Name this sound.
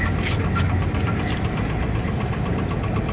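engine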